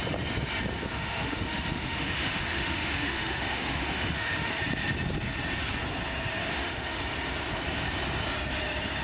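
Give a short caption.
Freight train passing on steel wheels and rails, with thin high tones over the steady running noise. It slowly grows quieter.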